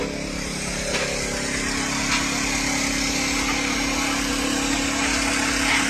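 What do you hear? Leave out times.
Portable generator engine running at a steady speed, a constant hum that does not change in pitch.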